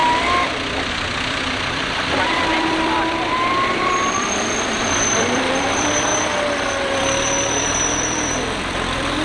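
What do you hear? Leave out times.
Off-road 4x4 engines running, their note rising and falling.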